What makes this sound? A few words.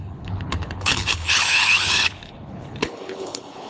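drill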